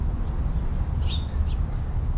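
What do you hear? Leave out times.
Small songbirds chirping in short, high calls that come in clusters with quiet gaps between them, over a steady low rumble.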